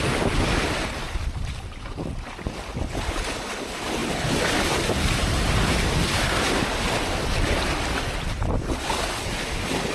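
Sea water rushing and splashing along the hull of a Nicholson 35 sailboat under way, swelling and easing with the waves, with wind buffeting the microphone.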